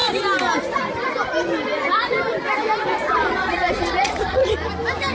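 A crowd of schoolchildren chattering and calling out all at once, many voices overlapping without a break.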